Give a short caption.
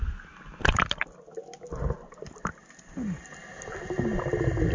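Underwater sound heard through a camera housing. A few knocks and clicks come first.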